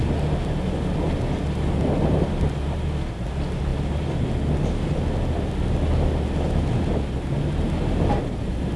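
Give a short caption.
Low, steady rumble of a Toyota Tacoma pickup driving slowly over a rocky dirt trail: engine and tyres on gravel.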